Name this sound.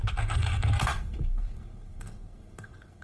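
clicking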